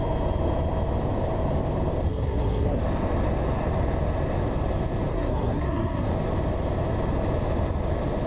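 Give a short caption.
Tour helicopter in steady flight heard from inside the cabin: a loud, even rumble with a steady high whine over it.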